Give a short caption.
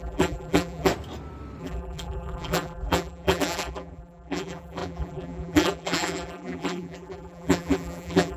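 Sharp metallic clinks and knocks of a car's CV joint being worked by hand: its steel balls and cage are fitted into the outer race and the joint is turned to check the fit.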